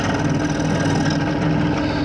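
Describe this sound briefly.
Scroll saw running and cutting thin wood, a steady mechanical hum and buzz.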